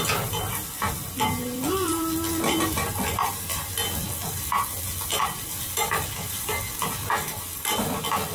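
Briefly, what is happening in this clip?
Sliced ginger sautéing in a pot with a steady sizzle, while a bamboo spatula stirs it and clacks against the pot many times.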